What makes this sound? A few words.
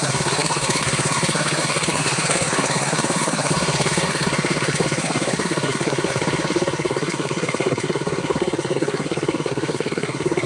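motorcycle engine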